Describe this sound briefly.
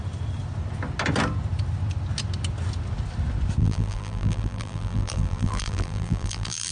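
Light metallic clicks and clinks of a spark plug socket and extension being turned by hand and handled as a spark plug is threaded into the engine.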